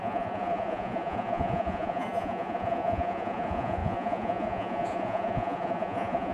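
Steady background hum: a constant mid-pitched tone over hiss and an uneven low rumble, unchanging throughout.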